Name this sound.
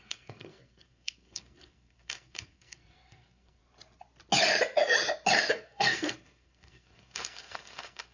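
cough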